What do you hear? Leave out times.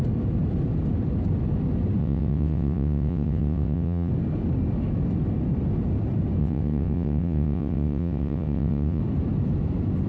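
Airbus A320 cabin noise on final approach, heard from a seat over the wing: a steady rumble of the engines and rushing air with a faint steady whine.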